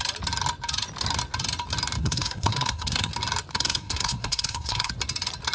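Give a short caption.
Hand come-along ratchet being cranked: a long run of sharp metallic clicks with a ringing tone as the pawl skips over the gear, winching a tipped boat off a piling.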